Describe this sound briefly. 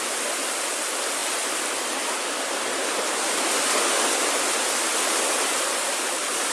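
Small waves breaking and washing up a sandy beach.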